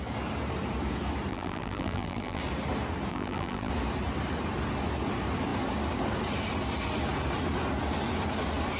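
Yokosuka/Sobu line E217-series electric train pulling out of an underground platform, its running noise building slowly as it gathers speed, with brief high-pitched rushes of wheel noise about six and a half and eight and a half seconds in.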